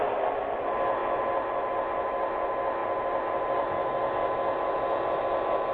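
Lionel O gauge GP-9 model locomotive's onboard sound system playing a diesel engine sound through its small speaker, thin and tinny, with a steady tone joining about half a second in.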